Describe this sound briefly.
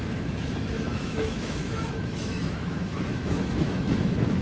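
Freight cars of a mixed freight train rolling past: a steady rumble of steel wheels on the rails, with irregular clicks as wheels cross rail joints and a faint steady high whine.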